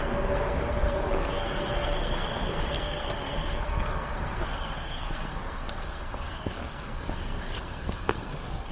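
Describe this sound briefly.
Insects chirping: a steady high buzz with short chirps repeating on and off.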